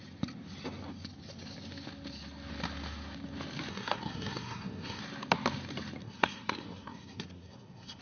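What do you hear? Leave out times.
Dry pure-cement discs being crushed and crumbled in bare hands: gritty crackling and crunching as chunks break and powder sifts through the fingers.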